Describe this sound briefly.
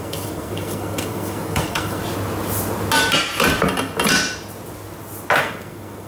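A plastic spatula scraping and knocking against the stainless steel Thermomix mixing bowl, in a string of sharp taps and clatters.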